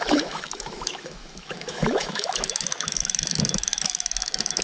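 A hooked brown trout splashing at the surface, then from about two seconds in a spinning reel clicking fast and steadily as the fish is played in.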